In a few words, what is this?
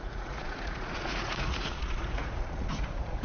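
bicycle tyres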